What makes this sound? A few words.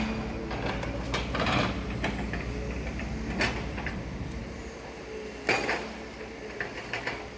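hydraulic breaker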